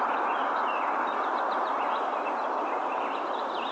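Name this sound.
bird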